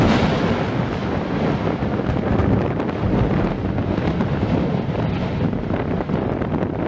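Strombolian eruption from Mount Yasur's crater vents: a sudden loud blast right at the start, then a continuous rushing roar of gas and lava spatter with scattered crackles. Wind buffets the microphone throughout.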